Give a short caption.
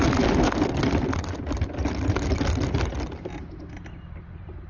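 Powered wheelchair running across a rough lawn, a steady motor whir with wheel rumble.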